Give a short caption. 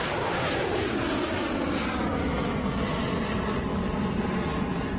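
Tomahawk cruise missile launching from a warship's deck, its rocket booster firing: a sudden, loud, steady roar. The roar sweeps downward in pitch as the missile climbs away.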